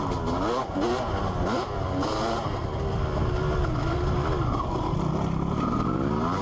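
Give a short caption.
Honda CR250R two-stroke single-cylinder dirt bike engine, heard up close from the bike while it is ridden, revving up and down constantly with the pitch rising and falling as the throttle is worked.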